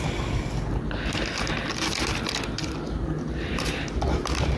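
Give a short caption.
Crinkling and rustling of a plastic snack packet being handled and filled, with a steel spoon clinking and scraping against a steel pot.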